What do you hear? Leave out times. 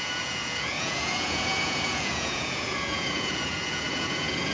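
Corded electric drill running under load, a half-inch twist bit boring through a steel reinforcement plate, slow going through the thick plate.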